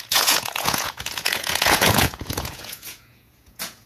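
The foil wrapper of a baseball card pack being torn open and crinkled: a dense crackle for about two seconds that tapers off, then a single short click near the end.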